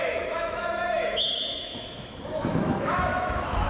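A referee's whistle gives one short blast about one and a half seconds in, signalling the start of a dodgeball point, among players' shouts echoing in a large sports hall. Thuds of feet and balls on the court follow in the second half as play begins.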